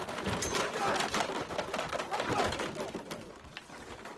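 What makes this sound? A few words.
plastic tape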